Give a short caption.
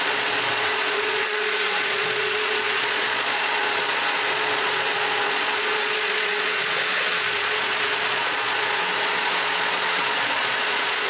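High-Z S-1000 CNC router's spindle running at about 25,000 rpm, a steady whine over a loud even hiss, as a 0.7 mm engraving bit cuts about 1 mm deep into wood.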